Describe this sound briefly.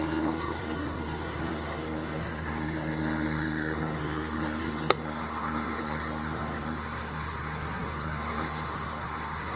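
Water of a shallow rocky creek running over stones, with a steady low engine drone underneath.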